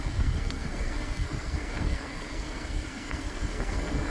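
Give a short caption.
Wind buffeting a helmet-mounted camera's microphone over the steady rumble of a mountain bike rolling along a dry dirt trail.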